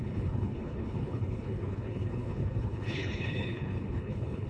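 Steady low rumble of a car's engine and road noise heard inside the cabin while driving, with a brief hiss about three seconds in.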